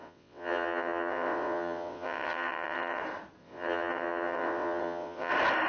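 Breathy whooshes that start suddenly and fade away, four times about a second and a half apart.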